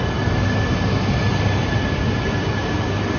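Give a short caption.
E3-series and E2-series Shinkansen sets, coupled together, pulling out of the station and gathering speed past the platform: steady rolling and running noise with a low hum and a high steady whine.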